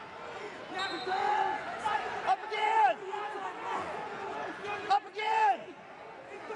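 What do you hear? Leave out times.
Coaches and spectators shouting short calls across a large arena, with several sharp, loud peaks standing out.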